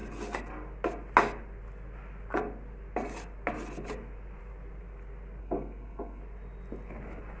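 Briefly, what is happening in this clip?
Wooden spatula scraping and knocking against an aluminium pot while turning over dum-cooked biryani rice, in a series of irregular strokes.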